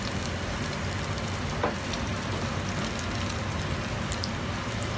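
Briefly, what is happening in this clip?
Kimchi pancake batter frying in a generous layer of salad oil in a frying pan over medium heat.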